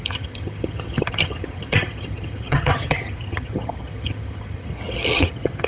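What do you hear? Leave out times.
A person chewing a mouthful of noodles, with many short, irregular mouth clicks.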